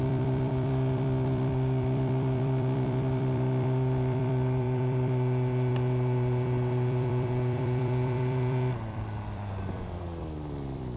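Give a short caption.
Small two-stroke engine of a spindle-driven Goped mini bike, run at full throttle on a top-speed run.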